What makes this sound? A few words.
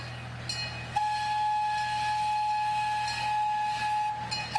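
miniature train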